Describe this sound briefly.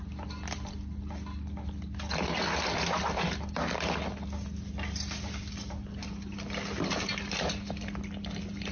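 Live mud crabs being handled in a stainless steel basin: their shells and claws clatter and scrape against the metal in irregular bursts.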